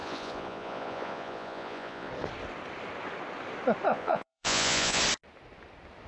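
Surf washing against a rocky shoreline as a steady hiss, with a few short cries just after three and a half seconds in. Near the end the sound cuts out for a moment, then comes a sudden burst of loud hiss under a second long at a cut to the next scene, followed by fainter outdoor noise.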